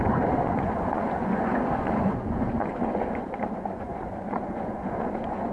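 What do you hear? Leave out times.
Electric mountain bike riding fast down a wet dirt woodland trail: tyres rolling over damp ground with wind rush on the microphone and frequent small rattles and knocks from the bike over bumps.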